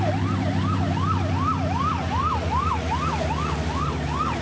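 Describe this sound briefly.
Rally car engine revving up and down through the gears.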